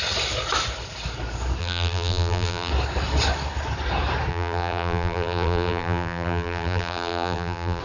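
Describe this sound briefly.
Heavy truck's diesel engine running close by.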